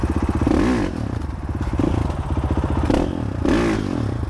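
Motorcycle engine running at low revs, its exhaust pulsing evenly, with several short blips of throttle that rise and fall.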